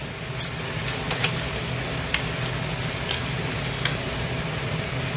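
Dry papery skin of a flame-roasted garlic bulb crackling in irregular small clicks as fingers peel the cloves apart over a steel plate, with a steady low hum underneath.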